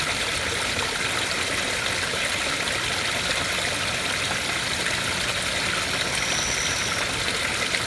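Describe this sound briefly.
Backyard pond waterfall: water spilling and trickling steadily into the pond.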